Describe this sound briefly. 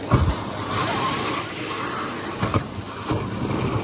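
A Shark vacuum cleaner running, its hose nozzle sucking dust out through the collar of a Hetty vacuum's paper dust bag. The suction noise is steady.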